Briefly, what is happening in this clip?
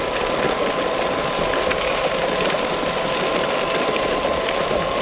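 BajaBoard S2 Atrax electric skateboard's motors whining at a steady pitch under load while climbing a dirt trail, over the rumble of its 8-inch all-terrain wheels on gravel.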